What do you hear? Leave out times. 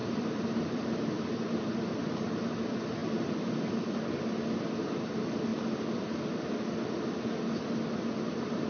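Cabin noise of a Beechcraft King Air F90 on approach: its twin turboprop engines and propellers make a steady drone with a low hum, heard from inside the cabin.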